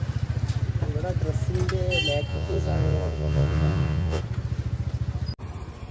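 A small motorcycle engine idling close by, a steady rapid low pulsing, with voices around it; it cuts off suddenly near the end.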